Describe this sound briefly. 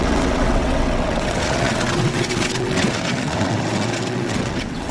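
Large tractor's engine running under load as it drives up onto a car. The car's metal body crunches and cracks beneath its wheels.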